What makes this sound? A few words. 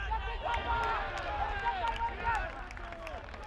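crowd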